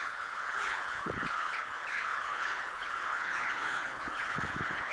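A large flock of crows cawing together in a dense, unbroken chorus. A couple of short low thuds come about a second in and again near the end.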